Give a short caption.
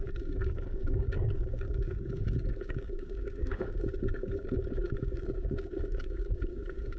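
Water sloshing and gurgling with many small knocks, over a steady hum and low rumble.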